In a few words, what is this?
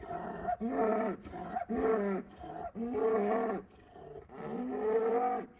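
cow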